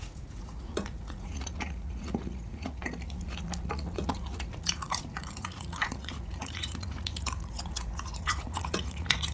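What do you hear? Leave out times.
Close-miked chewing of grilled kirimochi rice cake glazed with soy sauce, a dense run of sharp, crunchy clicks and wet mouth sounds.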